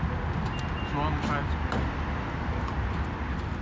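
Steady low outdoor background rumble, like distant traffic. A short murmured voice comes about a second in, and a single click just before two seconds.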